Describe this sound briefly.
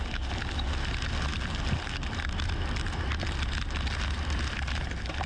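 Leisure kart engine running at race pace, its note climbing again and again as it accelerates, heard under heavy wind buffeting on an onboard microphone.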